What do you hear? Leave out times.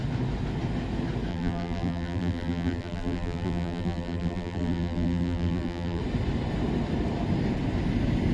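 Passenger coaches rolling slowly past, steel wheels running over the track.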